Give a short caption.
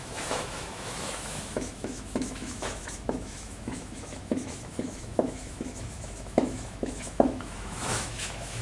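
Marker pen writing on a whiteboard.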